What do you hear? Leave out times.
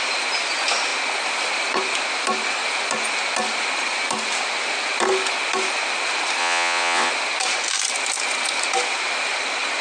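Sharp knocks of a tool striking wood.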